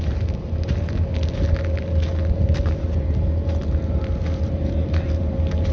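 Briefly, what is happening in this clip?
A motor vehicle engine running steadily.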